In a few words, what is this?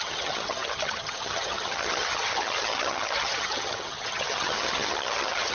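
rowing oars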